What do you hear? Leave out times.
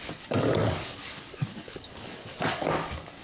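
Wooden knocks and short rubbing sounds as a wooden workpiece and hand tools are handled on a wooden workbench.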